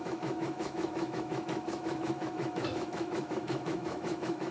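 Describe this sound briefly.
A YOKO portable computerized embroidery machine running and stitching a design: a steady, fast run of needle strokes over a constant motor hum.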